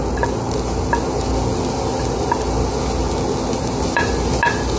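Rice frying in a pan with a steady sizzle. Light ticks of a wooden utensil scraping diced carrots off a plate into the pan, with a few sharper clicks about four seconds in.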